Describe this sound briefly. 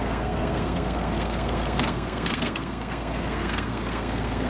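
RK37 tractor engine running steadily while its bush hog rotary cutter chews through brush.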